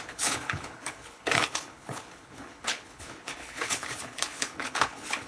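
A folded sheet of paper rustling and crackling as it is taken out and opened up, in a run of irregular crisp rustles.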